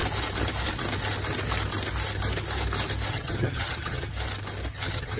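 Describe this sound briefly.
A paint-covered board spinning on a turntable, excess acrylic pouring paint flinging off its edge and spattering onto a plastic drop sheet: a crackly pattering that fades gradually as the spin slows.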